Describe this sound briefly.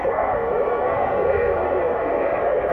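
Received radio voices from a President Lincoln II+ transceiver's speaker: several distant stations talking over one another at once, garbled and unintelligible, with the thin, narrow-band sound of a radio signal.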